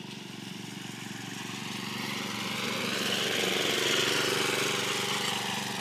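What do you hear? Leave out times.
Small engine of a walk-behind tractor converted into a ride-on minitractor, running as the machine drives about.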